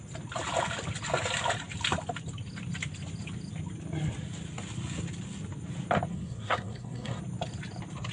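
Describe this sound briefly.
Scattered knocks and clicks of hands and a knife working a small chicken on a cutting board.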